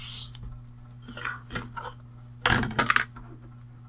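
Sheet of lightweight copy paper being folded and smoothed, and thin deco foil handled: faint rustling, with a short louder crinkle about three seconds in.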